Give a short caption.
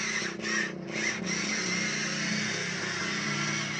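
Remote-control toy excavator's electric motors whining in steady stretches that change pitch as the boom and bucket move.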